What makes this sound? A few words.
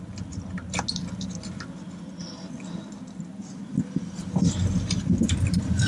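socket wrench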